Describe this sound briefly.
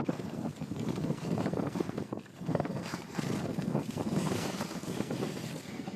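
Skis scraping and rattling over tracked snow during a downhill run.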